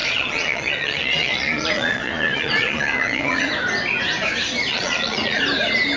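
Caged white-rumped shamas (murai batu) singing, several birds at once: a dense, unbroken run of rapid whistles, trills and chattering notes.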